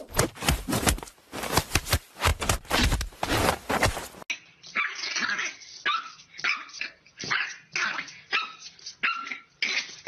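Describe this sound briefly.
Rapid wooden knocking and clattering as a cat bats at the pop-up pegs of a wooden whack-a-mole cat toy.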